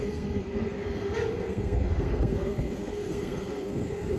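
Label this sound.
freight train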